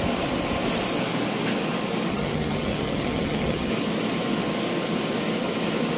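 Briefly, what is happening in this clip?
Industrial blower (air mover) running with a steady rush of air.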